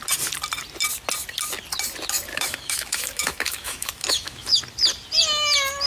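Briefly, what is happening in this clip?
Close-up eating sounds: wooden chopsticks clicking against a ceramic bowl, and the mouth sounds of eating rice. Behind them a chicken clucks.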